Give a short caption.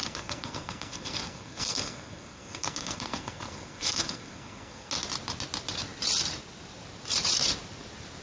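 Irregular short scratchy, rustling noises, some coming in quick runs.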